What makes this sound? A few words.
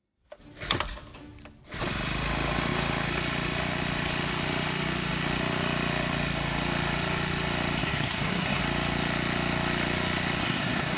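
small engine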